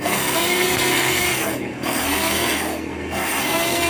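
Small electric blade coffee grinder with a stainless-steel body running as it grinds coffee beans. It is worked in pulses: the motor cuts out briefly twice and its hum rises again each time it restarts.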